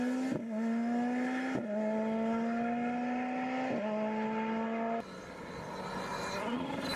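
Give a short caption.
Skoda Fabia S2000 rally car's engine at full throttle, revs climbing steadily and dropping sharply at each upshift.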